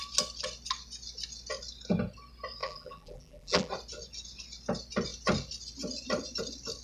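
Wire whisk beating eggs and cream in a ceramic bowl: quick, rhythmic ticking of the wires against the bowl over a wet swishing. It eases off about two and a half seconds in and picks up again a second later.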